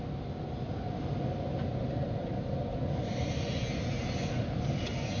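Steady, loud mechanical rumble with a low hum and hiss: the background machinery noise of a loud workshop. A faint click sounds about five seconds in.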